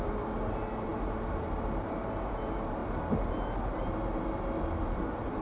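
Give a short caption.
Steady road and engine noise inside a moving car, heard through a dashcam's microphone.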